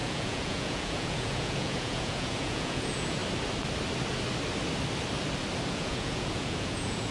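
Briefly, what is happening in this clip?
Steady, even hiss of forest ambience.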